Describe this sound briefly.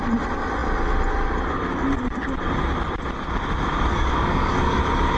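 Racing go-kart engine heard from onboard at full pace, its note climbing slowly along the straights and falling away as the kart slows for corners, with two dips in level.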